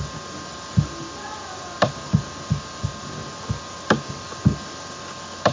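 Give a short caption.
Computer mouse clicking.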